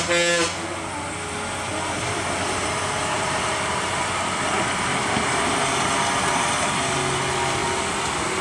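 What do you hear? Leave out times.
Heavy loaded lorry's engine running steadily at low speed.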